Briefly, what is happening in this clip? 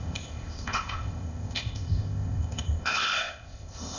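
Chopsticks and spoons clinking against ceramic bowls and plates while people eat, a few light clicks.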